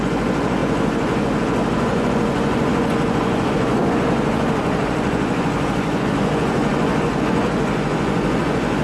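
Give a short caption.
Electric Wood-Mizer LT70 sawmill and its diesel generator running steadily: an even mechanical hum with several fixed tones.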